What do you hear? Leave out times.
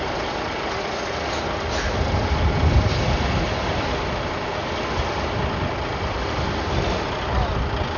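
Heavy truck's diesel engine idling steadily.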